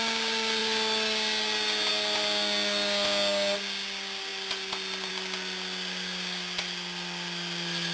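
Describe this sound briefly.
Washing machine universal motor, run off a microwave oven transformer, whining at a steady high pitch with heavy brush arcing and sparking.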